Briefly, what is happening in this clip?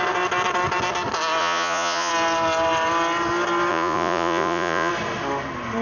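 Drift car's engine revving hard and held at high revs through a slide.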